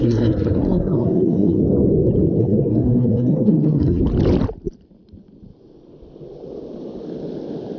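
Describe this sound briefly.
Fast-flowing river rapids, heard first underwater as a loud muffled rumble.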